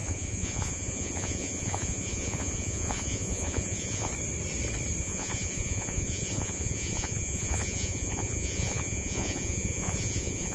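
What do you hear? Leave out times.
Night insects such as crickets trilling steadily in a high pitch.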